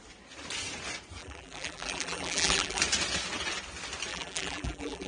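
Wrapping paper and tissue paper rustling and crinkling as a gift box is pulled out of its wrapping, loudest about halfway through.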